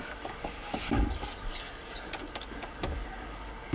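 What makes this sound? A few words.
handling noise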